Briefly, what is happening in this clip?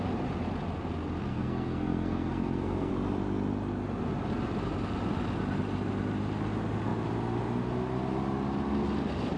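BMW R 1250 GS Adventure's boxer-twin engine running on the move, its note rising as the bike pulls through the gears and easing off between bends, over steady wind and road noise.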